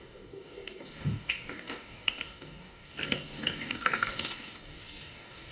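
Coconut milk trickling and splashing through a metal colander into a plastic jug as wet ground coconut is squeezed by hand in gauze. The trickling is densest about three to four and a half seconds in, after a few light clicks from a spatula scraping the pulp out of a glass bowl.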